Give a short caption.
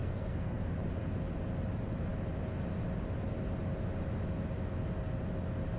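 Cessna U206 Soloy's turboprop engine and propeller running steadily, heard from inside the cabin on the landing approach.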